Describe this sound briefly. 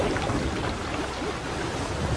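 Waterfall and fast river water rushing steadily over rocks.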